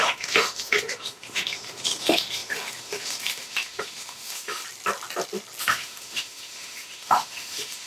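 Cashews and almonds sizzling and crackling as they fry in hot ghee in a nonstick pan, with a wooden spatula stirring them and giving frequent short clicks and scrapes.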